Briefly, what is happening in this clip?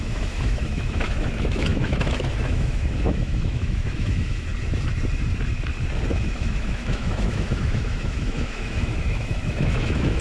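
Wind buffeting an action camera's microphone while a mountain bike rolls fast along a dirt trail, with tyre noise and scattered rattles and clicks from the bike over rough ground.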